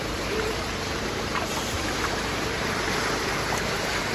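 Steady wind noise on the microphone with surf washing behind it, and a faint low steady hum underneath.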